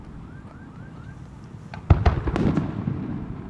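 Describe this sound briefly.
Aerial firework shells bursting.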